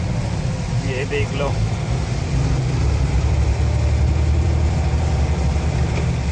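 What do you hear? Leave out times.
Goods truck's diesel engine running, heard from inside the cab: a steady low drone.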